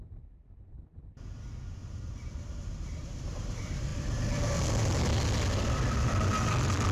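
A diesel locomotive in BNSF paint approaches and passes close by, engine rumble and wheel noise building over a few seconds and then staying loud. Before it, about a second and a half of wind noise on the microphone.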